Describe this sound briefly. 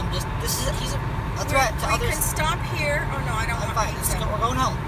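Steady low road and engine rumble inside a moving car's cabin on a highway, with voices talking over it.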